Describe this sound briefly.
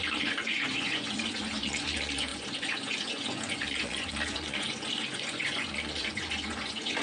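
Batter-coated chicken pieces deep-frying in hot oil in a kadai.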